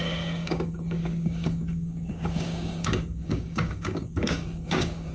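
Clicks and knocks of an exterior door being handled and opened, starting about three seconds in, over a steady low hum.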